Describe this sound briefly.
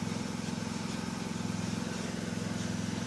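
Steady low machine hum with a faint hiss, broken by three short sharp clicks.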